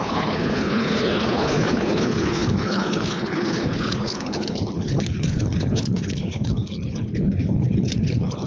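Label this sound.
wind noise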